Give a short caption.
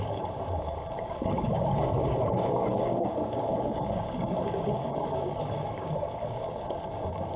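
Scuba diver breathing through a regulator underwater.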